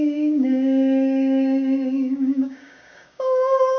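A woman's voice singing a slow meditative chant in long held notes. The note steps down about half a second in, is held for about two seconds and fades; after a short breath pause a higher note begins near the end.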